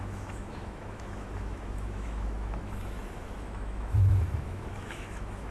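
A steady low background rumble, with a short, louder low thump about four seconds in.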